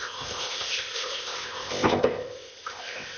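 Cold tap water running over boiled noodles in a colander as they are rinsed. A louder splash about two seconds in, then the flow drops away.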